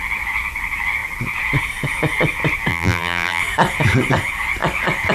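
A chorus of frogs calling steadily in a high, dense trill. From about a second in, it is joined by a run of sharp, irregular clicks and knocks that grow louder toward the end.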